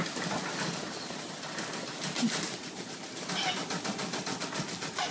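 Baby African grey parrot flapping its wings rapidly in place, a quick, even fluttering of feathers, with one sharp knock about two seconds in.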